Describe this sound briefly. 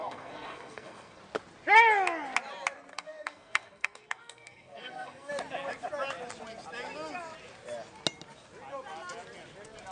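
Background voices of young players and spectators chattering and calling out at a youth baseball game.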